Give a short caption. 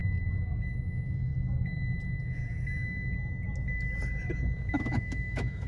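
A motor vehicle's engine running steadily with a low rumble.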